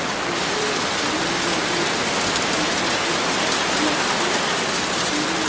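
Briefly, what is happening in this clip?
Steady hiss of hurricane rain and wind.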